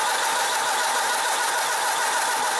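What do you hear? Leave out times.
Starter motor cranking the Ford 800 tractor's engine over without it firing, the ignition coil disconnected. A loud, even whirring that holds steady throughout.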